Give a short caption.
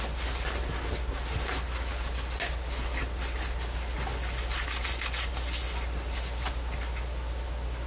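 Hand handling of a cassette deck's plastic cassette door and its metal front panel.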